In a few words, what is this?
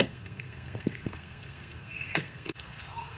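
cat eating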